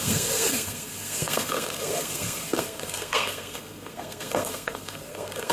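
Scissors snipping through a stiff clear plastic blister pack, with the plastic crinkling as it is cut and handled; a string of irregular sharp snips and clicks a second or so apart.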